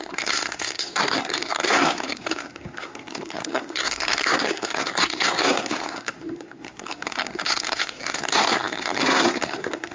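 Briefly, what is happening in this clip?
Foil trading-card pack wrappers crinkling in the hands as packs are torn open, in several bursts with short pauses between.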